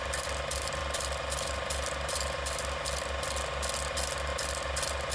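A small clicking mechanism running steadily, a rapid, even run of about five clicks a second, that stops suddenly with a sharp click near the end.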